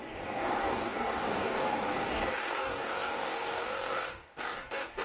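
Cordless drill driving a self-tapping screw into a pickup truck's steel frame through a 3/8 in. nut driver: a steady whir for about four seconds, then three short bursts near the end as the screw is snugged down.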